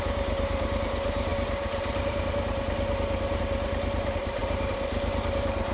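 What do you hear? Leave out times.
A Yamaha Super Ténéré's parallel-twin engine idling steadily while the motorcycle stands still, a low even rumble with a faint steady hum over it.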